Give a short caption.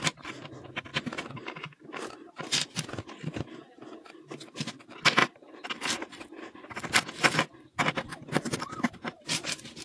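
LEGO bricks being handled and pressed together: irregular small plastic clicks, taps and scrapes against a tabletop.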